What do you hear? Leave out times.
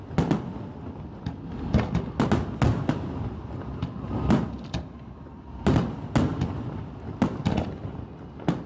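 Fireworks display: aerial shells bursting one after another in the sky.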